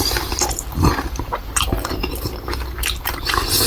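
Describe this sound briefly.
A person biting and chewing a raw green Cheongyang chili pepper: faint, irregular crunching and mouth clicks.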